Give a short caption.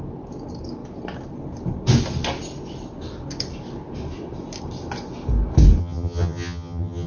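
Small plastic clicks, scrapes and knocks as the battery casing is worked loose from a JBL Charge 2 speaker's housing, with a few sharper knocks.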